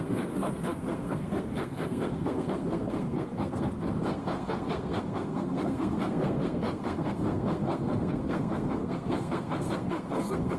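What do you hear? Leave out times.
Steam-hauled passenger train, LMS Ivatt tank locomotive no 41312, heard from an open carriage window while under way.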